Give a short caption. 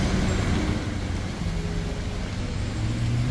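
Road traffic on a wet street: vehicle engines running over a steady hiss of tyres.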